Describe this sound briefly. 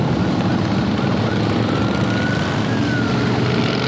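A stream of cruiser motorcycles and trikes riding past one after another, their engines making a steady loud rumble.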